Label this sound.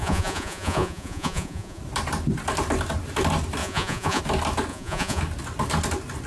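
clicks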